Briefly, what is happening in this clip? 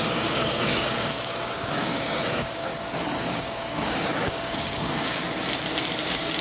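Shark vacuum cleaner running with a steady motor whine while sucking up pebbles, beads, buttons and coins from carpet.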